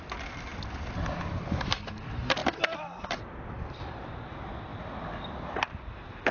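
Skateboard wheels rolling on concrete with a low rumble, broken by several sharp clacks of the board against the concrete.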